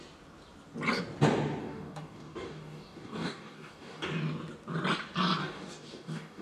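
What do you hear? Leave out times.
Young puppies growling in play as they tussle over plush toys, in irregular bursts with a few higher yips.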